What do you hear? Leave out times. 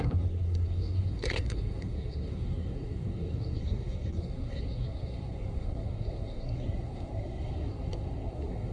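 Scattered knocks, clicks and rattles of handling a fishing rod and a freshly caught small bass inside a small boat. Later, birds chirp faintly over a steady low background.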